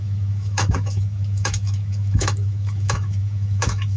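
Light, irregular clicks and ticks from hands handling and twisting wire connections on a transformer and lamp-socket board, about five or six in all, over a steady low hum.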